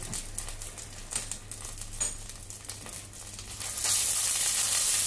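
Whole spices and ginger paste frying in hot ghee and oil in a kadai, with faint scattered crackles. About four seconds in, the pan is stirred and the sizzle turns suddenly louder and steady.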